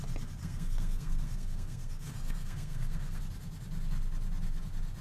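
Woodless colored pencil (color stick) scratching across paper in repeated light strokes as an area is colored in.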